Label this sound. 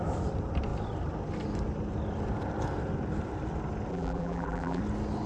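rumble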